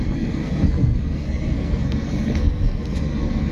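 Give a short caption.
A car driving along: a steady, low engine and road rumble.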